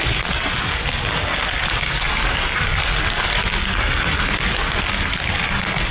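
Footsteps crunching on beach sand, irregular gritty crackles over a steady low rumble of wind and surf.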